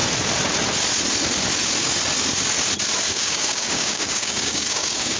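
Compressed-air gravity-feed spray gun hissing steadily as it sprays a thick KPO stone-chip coating, with a brief break about three seconds in.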